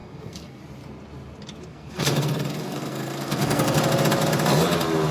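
A Yamaha Jog scooter's 50cc two-stroke engine starts suddenly about two seconds in and runs on the dyno, with the throttle blipped so the revs rise sharply to a loud peak near the end and then fall back. Before the start, only a faint steady hum.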